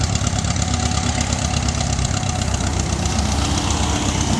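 Engine of an English-built Allis-Chalmers B tractor from around 1951, idling steadily just after being started, still warming up.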